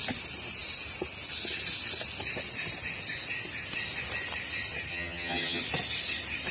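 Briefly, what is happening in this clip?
Night insect chorus: crickets keep up a steady, high-pitched drone.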